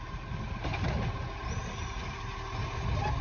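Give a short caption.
Side-loading garbage truck (Iveco Acco with a Bucher body) running with a steady hum while its hydraulic arm grabs, lifts and empties a wheelie bin. Several short, sharp hisses and knocks cut through, typical of air-brake releases and the bin being handled.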